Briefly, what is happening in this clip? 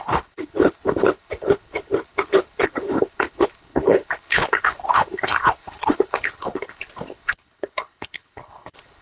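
A person biting and chewing a baked pastry.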